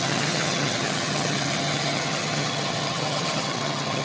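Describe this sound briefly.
Chevrolet K5 Blazer's engine revving hard as it drives through a mud pit.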